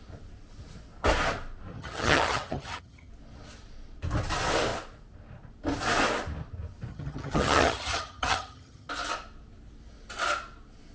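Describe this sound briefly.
About a dozen short, irregular scraping strokes from a hand tool working on tile or thinset during tile setting.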